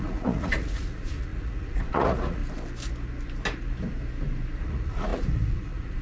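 Rope lines being handled: a tug line pulled through a bungee loop and cinched, giving scattered soft rustles and brushes of rope. The loudest comes a little over one and a half seconds in, over a low steady hum.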